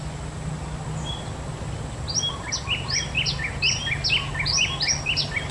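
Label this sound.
bird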